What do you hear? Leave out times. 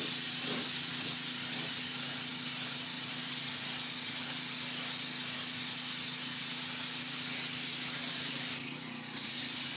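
Pressure washer jet spraying onto concrete: a loud, steady hiss with a steady low hum underneath.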